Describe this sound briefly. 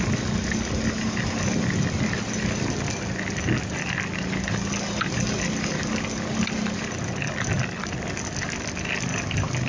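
Motorcycle engine running steadily under a constant rush of wind on the phone's microphone while riding.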